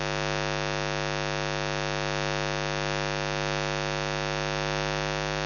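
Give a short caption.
Steady electrical mains hum with a long stack of evenly spaced overtones, running unchanged.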